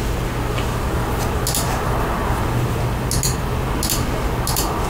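A few faint, scattered clicks of a computer mouse and keyboard over near-silent room tone.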